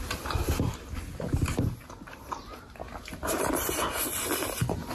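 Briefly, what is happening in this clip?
Close-miked eating by hand: irregular biting and wet chewing of rice, curry and boiled greens.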